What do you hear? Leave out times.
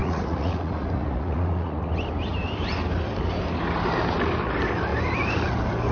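Electric motor of a Remo Hobby 9EMU radio-controlled short course truck whining up and down in pitch with the throttle as it drives over mulch and a gravel path, over a steady low rumble.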